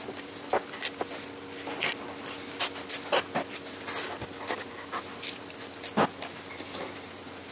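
Knife cutting and scraping meat off a pork hock bone on a plastic cutting board: irregular sharp taps and scrapes of the blade, the loudest about six seconds in, over a faint steady hum.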